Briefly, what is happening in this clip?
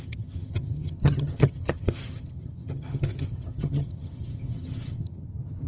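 Irregular knocks, taps and scraping against a closed box holding the recording phone, over a steady low hum.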